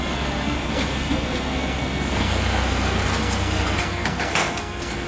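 Tow truck engine running steadily while it works its lift, the low hum getting louder about two seconds in, with a couple of sharp knocks near the end.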